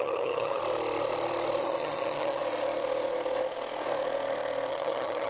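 Metabo HPT CR18DAQ4 18-volt cordless one-handed reciprocating saw, fitted with a jigsaw blade, running steadily while cutting a curve through plywood.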